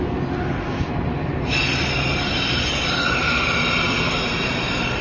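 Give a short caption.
Metra bilevel commuter train cars rolling past close by: a steady rumble of steel wheels on the rails.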